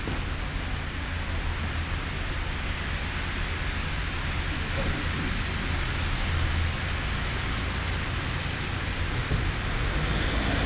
Innstraße, Innsbruck, Österreich - winter/schnee in st. nikolaus
Innsbruck, Austria, 5 January 2019